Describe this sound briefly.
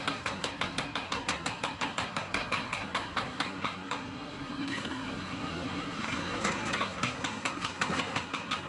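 Diesel engines of a Hyundai crawler excavator and a dump truck running steadily, with a rapid, even clatter throughout.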